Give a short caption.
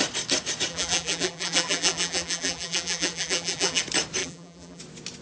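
A block of Grana Padano cheese rubbed by hand across a small handheld grater.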